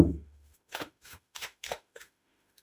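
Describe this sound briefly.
Tarot cards being shuffled by hand: a steady patter of quick card flicks.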